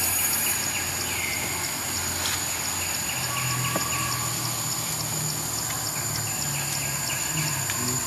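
Forest insects keep up a steady high-pitched buzz with rhythmic chirping, about three pulses a second. A faint low hum joins about three seconds in.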